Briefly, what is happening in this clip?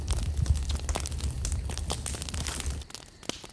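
Wood campfire crackling with dense sharp snaps over a low rumble.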